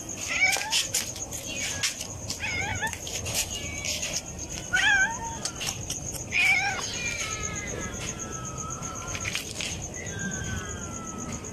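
Stray cat meowing repeatedly for food: several short meows, the later ones fainter.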